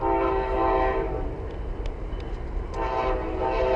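A multi-tone train horn sounds two long blasts, a held chord of several notes each time, over a steady low rumble.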